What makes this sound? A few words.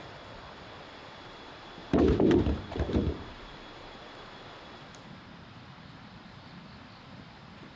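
log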